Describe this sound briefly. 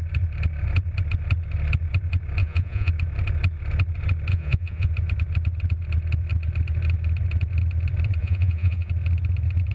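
Two-stroke kart engine idling steadily with the kart standing still, heard close up from on board.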